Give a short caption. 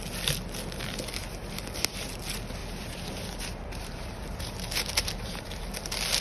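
Plastic packaging crinkling and rustling in irregular bursts as a bubble-wrapped screen and a plastic courier mailer are handled.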